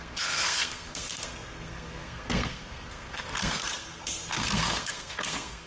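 A cordless power driver runs in one short burst about half a second in, working on screws in a scrap copier's frame, followed by several sharp metallic knocks and clicks as parts and the tool are handled.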